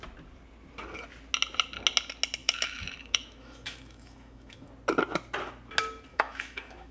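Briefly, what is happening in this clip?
Wooden spoon stirring a chili, scallion and garlic dressing in a bowl, with many quick knocks and clinks against the bowl's side.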